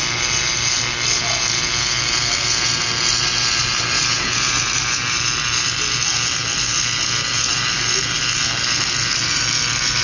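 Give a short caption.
Automatic submerged arc welding machine running a weld under flux: a steady electrical hum with a whir from the carriage and wire feed, and a few faint ticks.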